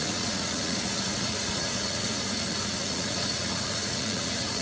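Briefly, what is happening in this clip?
Hoover Nextra washing machine filling with water for a rinse.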